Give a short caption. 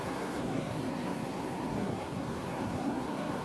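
Ocean surf breaking steadily on a sandy beach, a continuous wash of waves.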